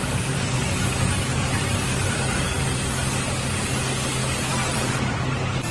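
Compressed-air gravity-feed spray gun hissing steadily as it sprays paint, over a steady low hum. The sound changes abruptly near the end.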